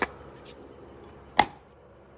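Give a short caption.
A few light knocks.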